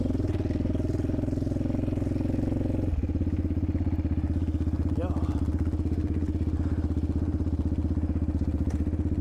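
Yamaha Raptor 700R's single-cylinder four-stroke engine running under way on a sandy trail, then dropping off the throttle to a steady, evenly pulsing idle about three seconds in as the quad stops.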